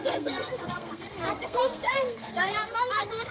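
Several children and teenagers laughing and calling out as they play together in a pool.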